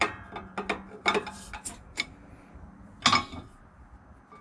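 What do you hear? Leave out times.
Steel parts clanking and clinking in a hydraulic shop press as a flat steel strap is bent around a round die and handled: irregular sharp metal knocks.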